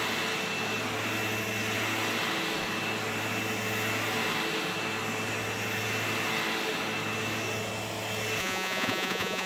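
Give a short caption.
Sebo X4 upright vacuum cleaner running steadily while vacuuming carpet.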